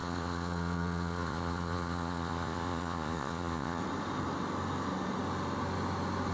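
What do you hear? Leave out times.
Kubota tractor's diesel engine running under load as it ploughs a flooded paddy field.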